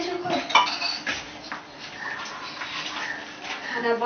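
Metal cooking pots and utensils clinking at a gas stove, with a few sharp clinks in the first second or so, then quieter handling.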